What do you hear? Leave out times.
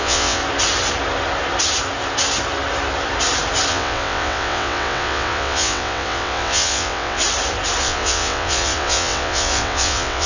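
HVLP spray gun laying on epoxy primer, its air hissing in many short trigger pulls.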